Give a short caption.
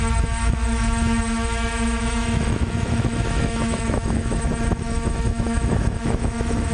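DJI F550 hexacopter's six electric motors and propellers whining close to the on-board microphone, the pitch sweeping up and down several times as the throttle changes.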